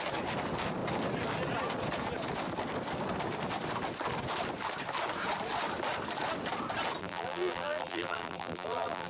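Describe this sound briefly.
Voices of a crowd of runners calling out over the massed clatter of many Camargue horses' hooves on a paved road, with wind on the microphone.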